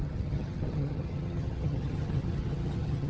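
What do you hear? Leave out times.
A JR Freight EH500 twin-unit electric locomotive running light past at speed.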